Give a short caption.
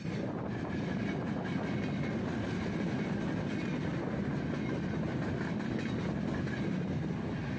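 A heavily loaded freight train's open gondola wagons roll past close by, their steel wheels running on the rails.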